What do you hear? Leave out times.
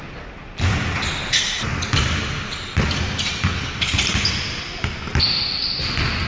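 A basketball being dribbled on a hardwood gym floor: irregular bounces that echo in the hall, with a few short high sneaker squeaks.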